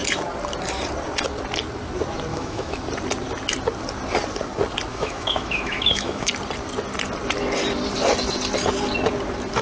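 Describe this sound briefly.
Close-up eating sounds: a person chewing food, with frequent short, sharp clicks and taps of chopsticks against a ceramic plate.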